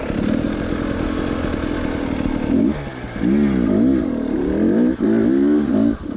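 Dirt bike engine, just started, running at a steady fast idle for about three seconds, then revved up and down repeatedly in a series of short blips.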